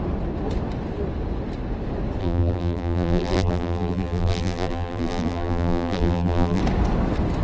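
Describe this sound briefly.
City street traffic and road rumble heard from a moving bicycle, with scattered light clicks.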